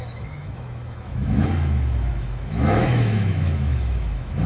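Mercedes-AMG G63's twin-turbo V8 revving up hard three times as the SUV accelerates, each surge a rising engine note, the last one the loudest.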